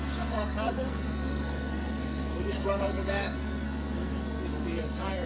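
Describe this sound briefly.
Kubota BX23S subcompact tractor's three-cylinder diesel engine idling steadily, with a few faint words from a man's voice over it.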